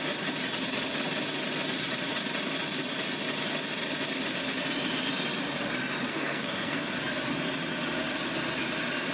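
Newly installed Mercruiser 3.0 L four-cylinder marine engine running steadily after its first start. It becomes a little quieter just past halfway.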